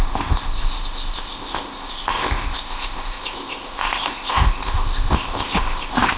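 Steady high-pitched insect chirring in the background, with rustling and handling noise as vines and soil are moved by hand close to the microphone, and two sharp clicks about two and three and a half seconds in.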